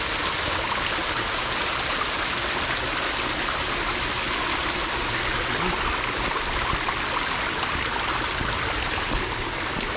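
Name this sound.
creek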